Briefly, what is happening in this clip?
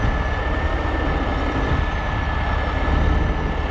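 Heavy rotator tow truck's diesel engine running steadily, with a thin steady high whine over the low rumble.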